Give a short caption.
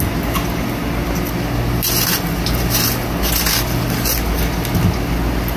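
Fingers handling slices of raw eggplant on a plate: a few soft, brief touches and rustles.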